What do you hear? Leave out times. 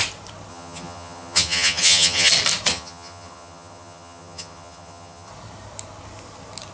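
Plastic K'nex rods and connectors being handled and snapped together.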